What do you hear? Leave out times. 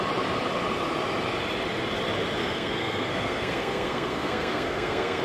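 Model freight train rolling past on a layout: a steady rumble of the cars' wheels running over the track.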